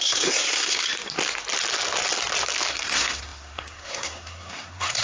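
Crinkly plastic bag of raisins being handled, squeezed and tipped out, a dense crackling rustle that eases off a little past halfway and comes back briefly near the end.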